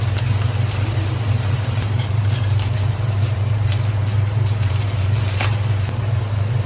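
A steady low hum, with a metal spatula scraping and clinking against a frying pan as an egg-and-bread omelette is flipped; one sharp clink comes about five and a half seconds in.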